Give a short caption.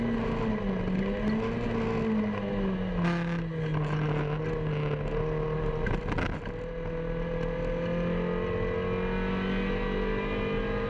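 MG Metro race car's four-cylinder A-series engine heard from inside the cabin, held mostly at high revs under racing load.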